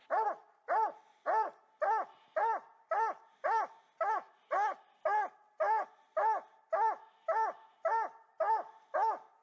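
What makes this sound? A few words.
dog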